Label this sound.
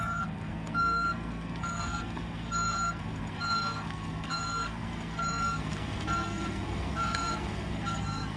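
backup alarm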